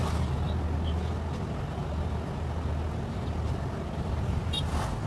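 A steady low hum with a constant background hiss, with a few faint brief higher sounds near the end.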